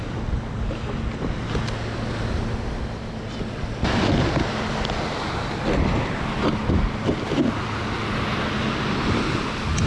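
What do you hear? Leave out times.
Surf washing onto a sandy beach, with wind buffeting the microphone.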